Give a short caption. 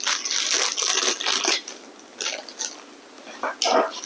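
Plastic packaging crinkling in short, quiet bursts while telephone cords are handled and laid down.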